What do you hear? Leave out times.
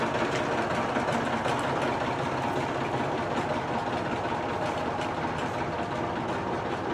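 A forklift's engine running steadily while it moves off carrying a pulled engine on its forks, slowly growing fainter as it goes.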